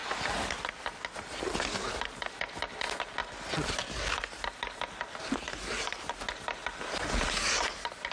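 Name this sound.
hockey stick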